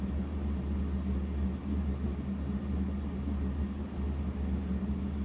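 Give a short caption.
RV propane furnace on the bench: after its blower runs briefly.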